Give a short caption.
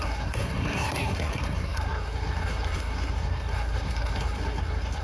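Massey Ferguson MF 30 industrial tractor engine running steadily while its Farmi 501 winch drags a heavy log uphill. Three short, louder snaps come from the log dragging through brush and branches.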